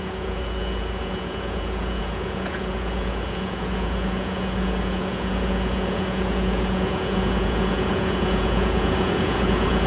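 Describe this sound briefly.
A 2M62 twin-section diesel locomotive with its two-stroke diesel engines running under load, a steady throb growing louder as it approaches and passes at the head of a freight train.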